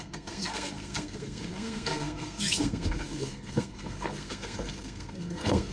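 Packaging being handled during unboxing: irregular scraping, rustling and squeaking of cardboard and styrofoam, with light knocks and one sharper knock about five and a half seconds in.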